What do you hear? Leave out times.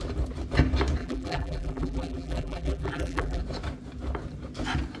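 A block of cheese grated by hand on a metal box grater standing on a plate.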